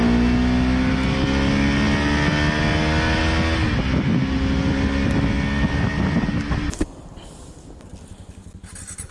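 KTM Duke 390's single-cylinder engine accelerating, its pitch rising steadily for about four seconds, then dropping at a gear change and running on until it cuts off suddenly near the end. A much quieter rush of wind follows.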